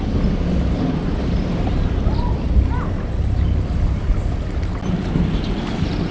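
Low, steady rumble of a sailboat's engine as the boat motors slowly through a marina, with a few faint short chirps above it.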